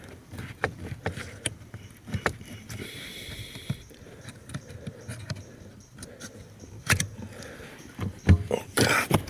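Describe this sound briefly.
Irregular plastic clicks, knocks and scrapes of a VW Golf 5 accelerator pedal module being unlocked and pulled out of its mount.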